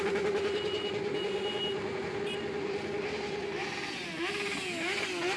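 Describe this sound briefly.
Motorcycles riding past in a group.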